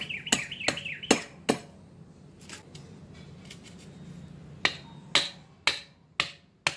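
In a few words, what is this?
wood knocking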